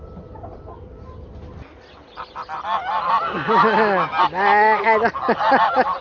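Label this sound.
goose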